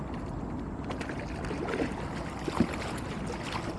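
A hooked fish being landed with a landing net: light splashing and water movement at the surface, with a few faint small clicks, over a steady hiss of wind and water.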